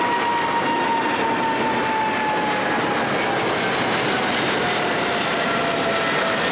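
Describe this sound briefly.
A Boeing 777-300ER's two GE90-115B turbofans at takeoff power, a roar with a steady whine that grows louder as the airliner rolls and climbs out.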